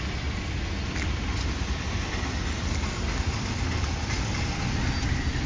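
Car moving slowly along a street, heard from inside the cabin with a rear window open: a steady low rumble of engine and road noise.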